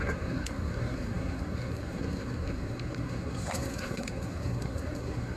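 Low, steady outdoor background rumble with a few light clicks and taps, the sharpest one a little under three and a half seconds in.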